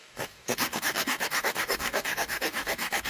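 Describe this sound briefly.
Hand saw cutting through wood in bouts of rapid, even back-and-forth strokes, with short pauses between bouts.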